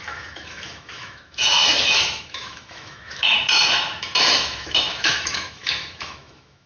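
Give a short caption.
Raw chicken pieces being mixed by hand inside a metal pressure cooker: repeated wet scraping and clinking against the pot.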